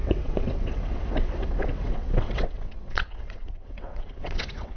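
Close crunching and crackling of a crisp crumb-topped cream puff's crust as it is pulled apart and chewed, with many sharp crackles at first and a denser, louder stretch about three seconds in.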